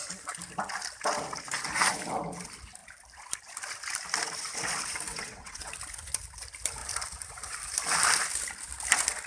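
Pond water splashing and sloshing as netted fish thrash and men wade among them, with dripping and trickling between surges. The splashing is heaviest about seven and a half seconds in.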